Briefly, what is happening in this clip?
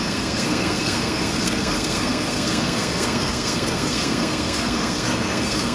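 Milling machine running as its boring bar turns and cuts inside the bore of a steel forklift steering axle housing: a steady machining drone that barely changes throughout.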